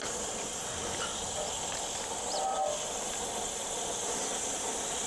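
Steady hiss from a small LPG cylinder-top gas burner under a cooking pot, with one sharp click about a quarter of a second in and a brief faint chirp a little before the 3-second mark.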